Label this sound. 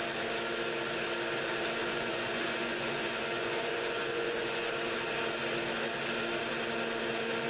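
metal lathe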